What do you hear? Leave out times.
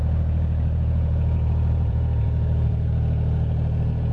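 The diesel generator engine of a JCB LT9 lighting tower running at a steady speed, an even low hum with no change in pace.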